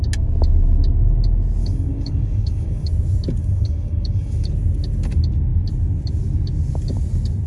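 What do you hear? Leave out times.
Steady low rumble of road and engine noise inside a moving car, with light ticks over it through much of the time.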